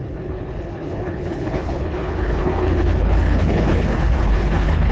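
Distant jet rumble of an Airbus A350-1000's Rolls-Royce Trent XWB engines as it climbs out after takeoff, a deep roar that grows louder about two seconds in and then holds steady.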